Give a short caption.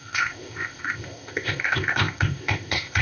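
Small wooden spoon stirring thick flour-and-water glue paste in a plastic tub, its tip tapping and scraping against the sides. Faint sharp clicks: a few scattered ones.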